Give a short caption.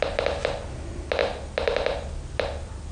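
Termite Tracker acoustic-emission detector clicking irregularly as it picks up live termite activity inside the wood.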